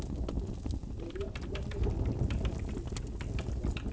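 Urban ambience of a steady low rumble with many small, irregular clicks and crackles over it.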